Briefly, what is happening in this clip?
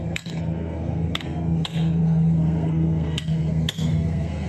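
A hammer tapping the new rear crankshaft main seal of a Mahindra 265 DI tractor engine into its housing. About a dozen sharp metallic taps at uneven intervals, often in quick pairs, each with a brief ring, over a steady low hum.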